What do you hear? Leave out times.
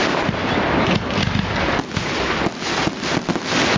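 Aerial fireworks display.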